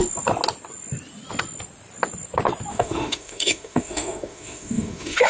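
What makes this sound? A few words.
water splash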